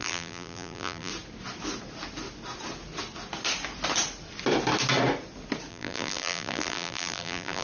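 Scissors snipping through a plastic packet, with the plastic crinkling and rustling as it is cut and handled: an irregular run of sharp clicks and crackles.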